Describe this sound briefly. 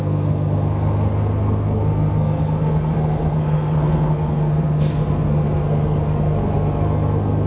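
Cummins L9 diesel engine and Allison B400R six-speed automatic transmission of a New Flyer XD40 transit bus, heard from inside the passenger cabin while the bus drives: a steady low drone whose pitch steps up and down a few times as the bus changes speed.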